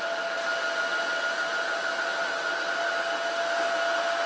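Tineco Floor One S7 Steam cordless wet-dry floor washer running steadily in automatic mode, with its suction motor giving a constant whine at two steady pitches.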